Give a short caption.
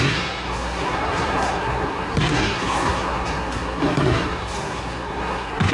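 Heavy thuds of aikido attackers being thrown and landing on the dojo mat during multiple-attacker randori.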